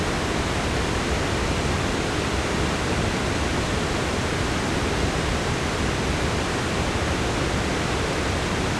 Sound effects > Natural elements and explosions
250607 Albi River north
Subject : Recording of the river/dam northen side of the river. Date YMD : 2025 06 07 (Saturday). Early morning. Time =05h30ish Location : Albi 81000 Tarn Occitanie France. Hardware : Tascam FR-AV2, Rode NT5 with WS8 windshield. Had a pouch with the recorder, cables up my sleeve and mic in hand. Weather : Grey sky. Little to no wind, comfy temperature. Processing : Trimmed in Audacity. Other edits like filter, denoise etc… In the sound’s metadata. Notes : An early morning sound exploration trip. I heard a traffic light button a few days earlier and wanted to record it at a calmer time.
2025, 81000, Albi, City, dam, Early, Early-morning, France, FR-AV2, hand-held, handheld, Mono, morning, NT5, Occitanie, Outdoor, river, Rode, Saturday, Single-mic-mono, Tarn, Tascam, urbain, water, Wind-cover, WS8